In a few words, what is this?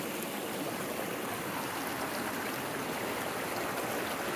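stream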